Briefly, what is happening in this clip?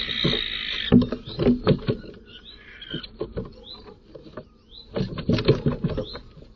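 Barn owls fighting inside a wooden nest box.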